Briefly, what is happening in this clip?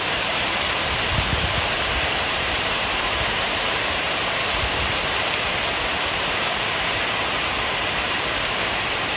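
Heavy rain falling steadily and splashing into standing water on a flooded paved car park.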